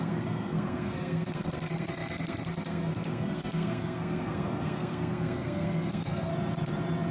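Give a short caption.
Short runs of rapid clicking from working a computer's mouse and keys while playing back security-camera footage, repeated many times, over a steady low hum.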